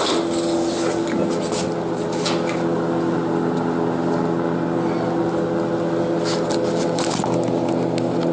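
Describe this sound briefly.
A steady machine hum made of several fixed tones.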